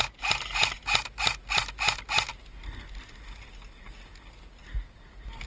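Airsoft rifle firing single shots in quick succession, about three a second, with a sharp mechanical click on each shot. About nine shots; the firing stops a little under two and a half seconds in.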